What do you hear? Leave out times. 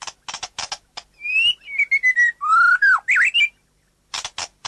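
Songbird singing: quick trains of clicks and chirps mixed with whistled notes that glide up and down, in phrases broken by short pauses.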